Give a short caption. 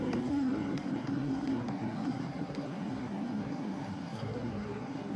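A Nova Bus LFS city bus in motion, heard from inside the cabin: steady engine and road noise with light rattles.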